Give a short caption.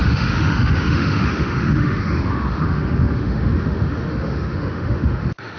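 Floodwater running over the pavement.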